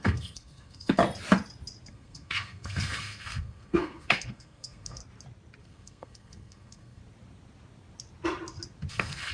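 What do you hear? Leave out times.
A kitten pawing at a ball inside a small plastic box and sliding the box over a wooden floor: irregular clusters of clicks, knocks and scrapes, with quieter gaps between bouts.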